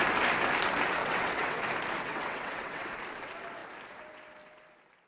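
Audience applause fading out steadily and dying away to silence just before the end.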